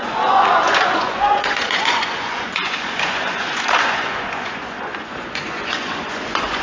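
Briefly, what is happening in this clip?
Live ice hockey rink sound: players' untranscribed shouts and calls echoing in the arena, broken by several sharp knocks of sticks, puck and bodies against the boards.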